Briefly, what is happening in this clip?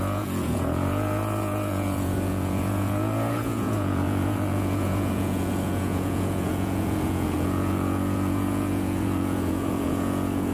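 Yamaha Raptor 350 ATV's single-cylinder four-stroke engine pulling hard up a steep, wet climb.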